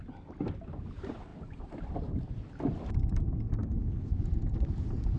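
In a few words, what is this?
wind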